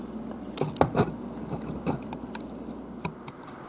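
A few light clicks and taps of a small plastic scale model being handled on a desk, three close together about a second in, over quiet room tone.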